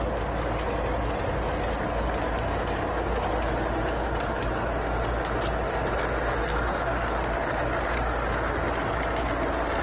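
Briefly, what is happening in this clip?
Electric model train rolling along its track, with a steady rumble of motor and wheels that grows louder toward the later part as the train comes nearer, over a constant low hum.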